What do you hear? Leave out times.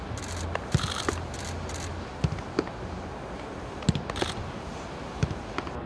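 Camera shutters firing in several short, rapid bursts of clicks.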